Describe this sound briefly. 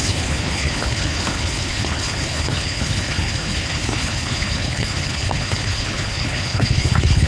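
Rain in the forest canopy.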